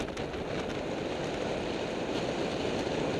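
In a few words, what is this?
wind noise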